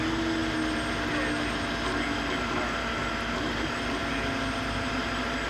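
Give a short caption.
Tow truck engine running steadily while its winch cable drags a car up a riverbank.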